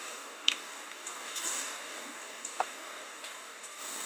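A few faint, scattered clicks and light plastic handling noise as a mobile phone is fitted into the phone clamp of a remote controller.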